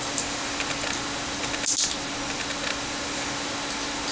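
Small plastic clicks as a TRS-80 Model III keyboard key switch is fitted back together by hand, with two sharp clicks close together about two seconds in as the parts snap into place.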